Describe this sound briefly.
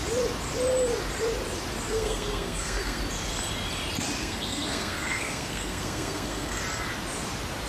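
Birds calling outdoors.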